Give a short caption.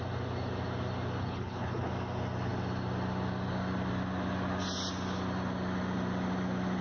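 Union Pacific passenger cars rolling slowly past on the rails.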